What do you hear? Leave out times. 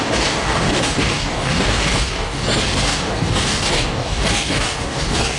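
Freight train passing close by.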